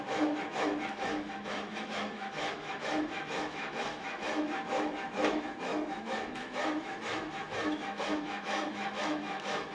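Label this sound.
file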